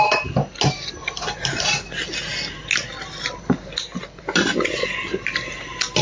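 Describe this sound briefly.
Close-up eating sounds: utensils clicking and clinking against a plate or bowl, with chewing in between.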